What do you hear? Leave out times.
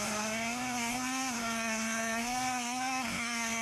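Two-stroke chainsaw at full throttle cutting through a log, its high steady pitch sagging and recovering a few times as it loads in the wood.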